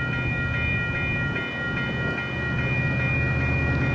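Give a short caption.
Railroad grade-crossing warning bell ringing steadily over the rumble of a passing train.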